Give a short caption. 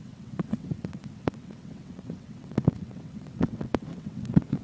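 Handling noise from a handheld camera: irregular light clicks and taps, about a dozen, over a faint low hum.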